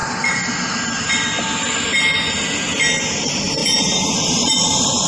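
Motorised LEGO toy train running past on plastic track: a steady electric-motor whir with wheels clicking over the track joints about once a second.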